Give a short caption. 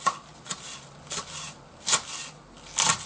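Kitchen knife slicing a cabbage on a wooden cutting board.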